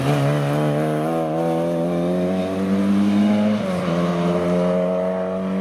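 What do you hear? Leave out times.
Historic rally cars' engines revving hard, one car after another, pitch climbing and dropping repeatedly as they shift gears, brake and accelerate out of corners.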